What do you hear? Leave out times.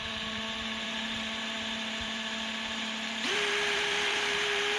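Cordless drill motor running a titanium-coated step drill bit against thick rusty steel plate, with the bit failing to cut through.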